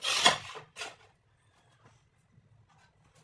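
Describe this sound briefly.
Porcelain floor tiles being handled, set down and cut on a manual rail tile cutter: scattered sharp clinks, taps and scrapes of ceramic and metal.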